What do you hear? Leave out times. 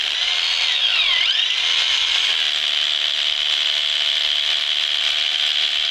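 Bosch Bulldog rotary hammer drilling into limestone, honeycombing the stone to break out chunks.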